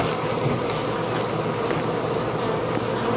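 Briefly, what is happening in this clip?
Steady buzzing hum of a large cloud of honeybees in flight around bee-covered buckets and a hive box.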